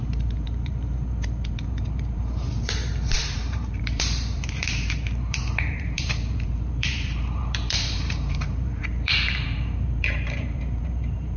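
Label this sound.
plastic container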